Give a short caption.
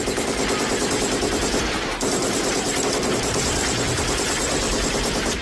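Recorded machine-gun fire played loud over loudspeakers.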